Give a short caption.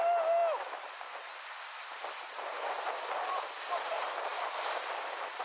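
Steady surf and wind noise.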